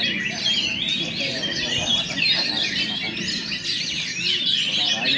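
Many caged oriental magpie-robins (kacer) singing at once, a dense overlapping chorus of whistles and chattering, with a low murmur of voices beneath. Near the end a steady high whistle sets in over the chorus.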